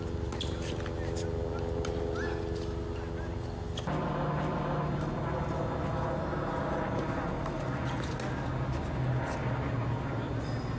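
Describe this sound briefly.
Tennis ball struck by rackets on an outdoor court: sharp pocks scattered through the rally.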